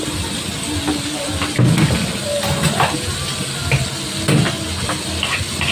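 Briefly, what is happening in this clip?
Margarine sizzling as it melts in a nonstick pan while a wooden spatula stirs it, knocking and scraping against the pan now and then.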